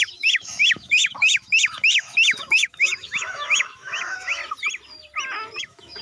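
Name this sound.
poultry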